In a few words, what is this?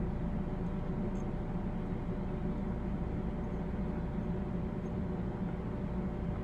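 room hum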